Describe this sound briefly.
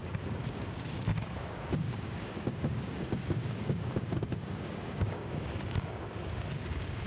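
Large professional fireworks display: aerial shells and ground-level effects going off continuously, a dense stream of bangs and crackling with no pause.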